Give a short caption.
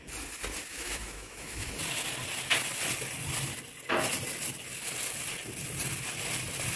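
A hand in a thin plastic glove kneading minced meat stuffing for Tabrizi meatballs in a glass bowl, making a steady mushing and rustling.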